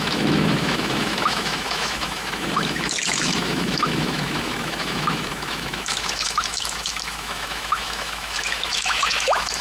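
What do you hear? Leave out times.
Water pouring and trickling in irregular swells, with scattered drips plinking throughout.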